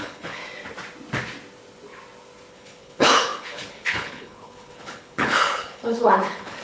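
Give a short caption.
A woman breathing hard during jump lunges and burpees.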